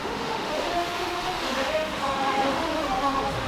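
Indistinct chatter of many people talking in a large, reverberant hall.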